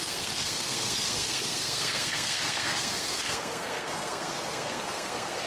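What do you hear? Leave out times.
Steady rush of water with no rhythm.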